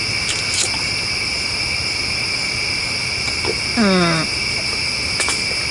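Steady chorus of crickets, a continuous high trill in several even bands. About half a second in there is a sharp click, and twice, about three and a half and five and a half seconds in, a short low falling voice sound rises above the chorus.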